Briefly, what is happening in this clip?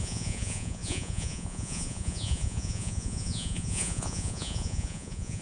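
Tropical forest ambience: a steady high insect drone.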